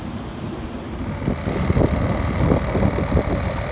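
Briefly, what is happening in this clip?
Wind buffeting the phone's microphone, with irregular bursts of splashing and knocking as a Dungeness crab is handled in a bucket of water.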